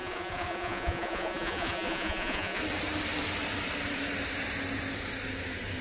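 PKP Intercity passenger coaches behind a Newag Griffin electric locomotive rolling past as the train slows into the station platform: a steady rush of wheels on rails, with a faint whine that slides slowly down in pitch.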